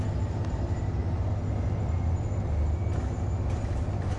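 Bus engine running and tyre noise while driving, heard from inside the bus: a steady low rumble.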